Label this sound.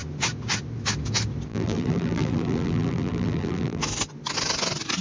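ratchet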